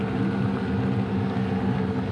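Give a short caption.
Racing jet ski engines revving up and down through the buoy turns, several engine notes overlapping over the hiss of water spray.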